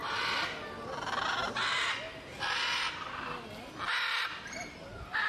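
Scarlet macaws calling: a series of about six harsh, raucous squawks, roughly one a second.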